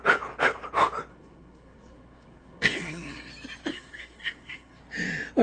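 A man's breathy laughter, a quick run of about five pulses a second, dies away about a second in. A fainter wavering, higher-pitched voice-like sound follows about two and a half seconds in.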